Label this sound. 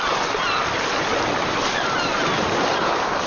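ocean waves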